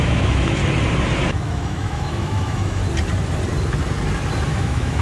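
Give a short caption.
Steady street traffic noise.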